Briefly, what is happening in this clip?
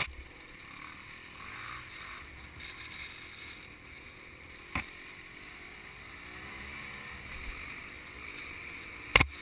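Two-stroke dirt bike engine, a Honda CRM250 single, revving up and down at low speed over a rough woodland trail. Sharp knocks and clatters come through now and then.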